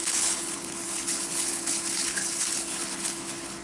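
Light crinkling and small clicks of plastic wrapping and a small battery light being handled in the fingers, a few sharper crackles about a quarter second in, over a steady low hum.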